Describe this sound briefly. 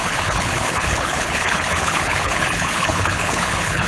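Water jet from a squirrel-statue pond fountain splashing steadily onto the pond surface.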